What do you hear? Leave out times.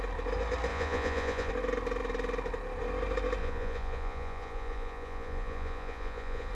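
Dirt bike engine running under way, heard from a helmet-mounted camera, its rapid firing pulse steady throughout.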